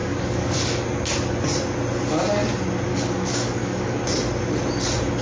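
A spoon scraping and stirring in a stainless steel bowl, mixing crumbly cassava-starch dough, with irregular short scrapes and knocks against the metal.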